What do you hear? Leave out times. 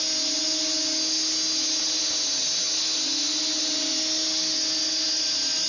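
DeWalt DWP-611 trim router on an XCarve CNC, at speed setting 2, milling 6061 aluminium dry with a 1/8" two-flute carbide endmill on a roughing pass.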